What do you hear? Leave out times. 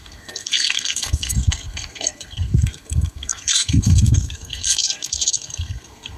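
Water dripping and splashing in a steel bowl as hands rinse and squeeze chicken gizzards.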